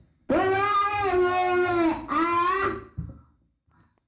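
A high voice singing two long held notes, the first about a second and a half long with a slight waver in pitch, the second shorter and ending about three seconds in.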